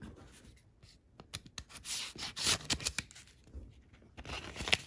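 Paper envelope sealed with washi tape being torn open, with paper rustling and crinkling. The tearing comes in two spells, one starting about one and a half seconds in and lasting about two seconds, and a shorter one near the end.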